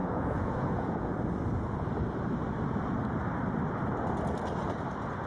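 Steady road traffic noise: an even rush of passing vehicles with no single event standing out.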